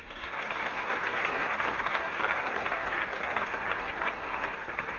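Audience applauding: dense clapping that starts just after the opening, builds within about a second and holds steady.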